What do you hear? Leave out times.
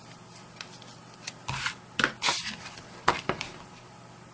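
Hands working double-sided adhesive tape and card: tape pulled off the roll and pressed along the edge of the paper, giving scattered rustles, scrapes and clicks.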